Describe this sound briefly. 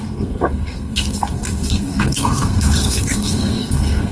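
Close-up mouth sounds of a person eating fufu with peanut soup by hand: chewing, with many sharp, wet clicks and smacks of the lips coming irregularly.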